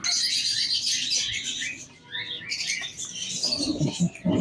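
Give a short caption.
Many caged small parrots, lovebirds among them, chirping together in a dense chatter of short, high calls.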